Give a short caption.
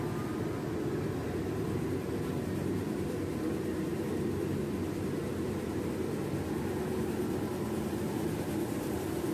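Wheel washing machine running.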